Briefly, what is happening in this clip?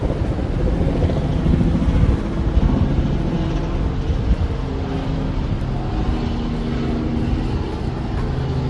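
City street traffic.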